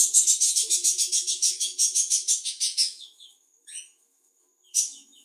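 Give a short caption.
Small parrots.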